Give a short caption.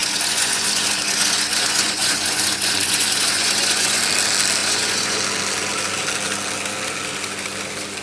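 Märklin H0 model train running past on vintage M-track: metal wheels rattling over the stamped steel rails with a fast, fine ticking.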